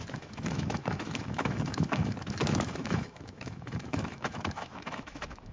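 Mountain bike descending a rocky forest trail: knobby tyres crunching over dirt and rock, with an irregular run of knocks and rattles from the bike hitting rocks and roots.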